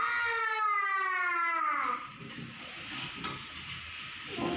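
A loud, drawn-out cry that falls steadily in pitch over about two seconds, with a shorter cry near the end, over the sizzle of stir-frying in a wok.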